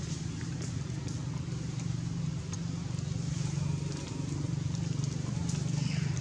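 Steady low hum of a running engine or motor.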